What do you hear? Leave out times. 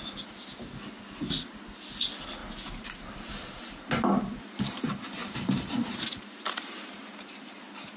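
Cloth rubbed briskly over a wooden Opinel knife handle: a steady rub.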